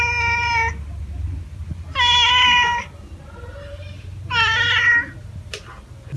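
Domestic cat meowing: four separate meows, each about a second long, spaced about two seconds apart.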